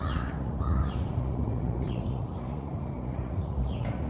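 A bird calling a few times, mostly in the first second, over a steady low outdoor rumble.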